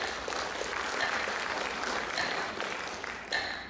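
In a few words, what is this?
metronome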